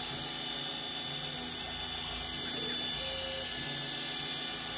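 CNC mill's high-speed spindle whining steadily as a fine engraving cutter cuts chequering lines into a round workpiece. Short hums of different pitch come and go every second or so as the machine moves.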